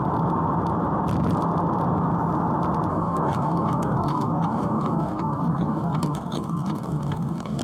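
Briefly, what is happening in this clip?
Ford Mondeo Mk3 heard from inside the cabin: a steady hum of engine and road noise with a low steady engine tone.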